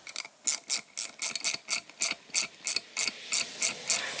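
Ratchet clicking in a steady run, about four light metallic clicks a second, as a two-jaw bearing puller is worked to draw a bearing off a scooter gearbox shaft. The bearing has seized on the shaft instead of staying in the cover.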